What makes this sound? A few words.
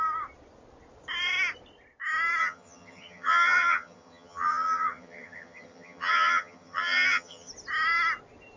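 animal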